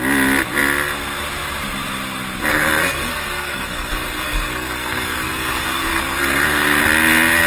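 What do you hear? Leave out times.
Honda CRF150R dirt bike's four-stroke single-cylinder engine revving up and down while riding, with repeated short bursts of throttle.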